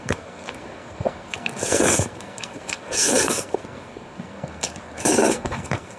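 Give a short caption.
Close-up mouth sounds of a man eating Jolly Spaghetti.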